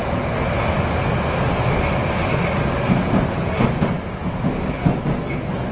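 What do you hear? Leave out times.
Moskva-2020 (81-775/776/777) metro train underway, heard from inside the car: a steady rumble of wheels on rail.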